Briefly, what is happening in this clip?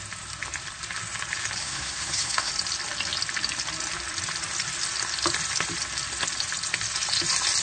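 Sausage slices frying in hot oil in a non-stick pan.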